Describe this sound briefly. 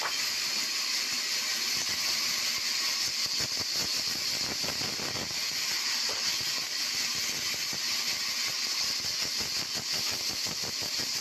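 Large vertical band saw running while a log is fed through its blade: a steady, loud machine noise with a constant high-pitched hiss.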